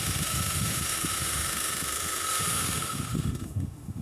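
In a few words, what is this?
bag closer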